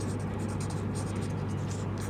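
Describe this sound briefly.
Fine-tip pen writing on a sheet of paper: faint, quick scratching strokes, over a steady low hum.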